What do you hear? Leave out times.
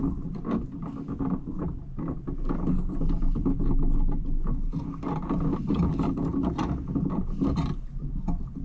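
Irregular small clicks and rattles of pliers and stiff electrical wires being handled at a metal junction box, over a steady low hum.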